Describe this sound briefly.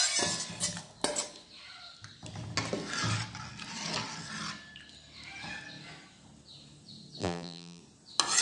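Metal ladle scraping and clinking against a steel bowl, a plate and the rim of an aluminium pot as ingredients are ladled into a simmering curry.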